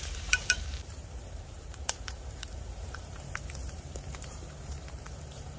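Wood fire crackling in a small folding camp stove: scattered sharp pops and clicks over a steady low rumble.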